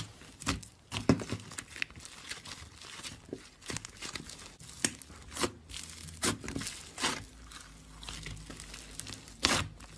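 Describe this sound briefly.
Slime squished, pulled and torn apart by hand: a run of sharp crackles and sticky pops.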